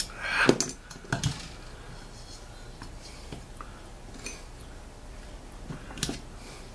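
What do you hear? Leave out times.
Small metal clicks and scrapes of a piston with its rings being worked into a chainsaw cylinder by hand with a pick.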